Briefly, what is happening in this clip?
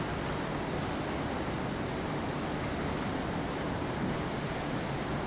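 Steady, even rushing noise on the open deck of a cruise ship under way, the wind and water noise of the moving ship.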